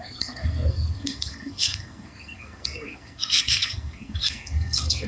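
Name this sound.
bird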